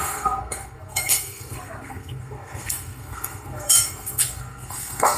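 Metal spoon clinking and scraping against a ceramic bowl during a meal: a handful of short, irregularly spaced clinks, the loudest about three and a half seconds in.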